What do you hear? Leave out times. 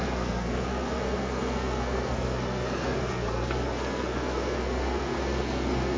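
JCB backhoe loader's diesel engine working under load as the front bucket pushes earth and rock, its pitch rising and falling.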